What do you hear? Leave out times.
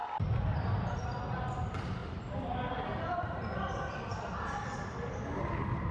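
Basketball game in a large sports hall: a basketball bouncing on the hardwood court under indistinct shouts and calls from players and onlookers, all echoing off the hall.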